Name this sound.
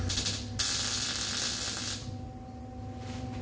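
welder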